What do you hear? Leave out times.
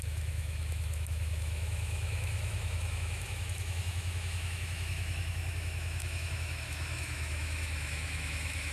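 Steady low engine hum.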